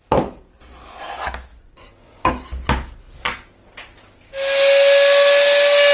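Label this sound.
drill press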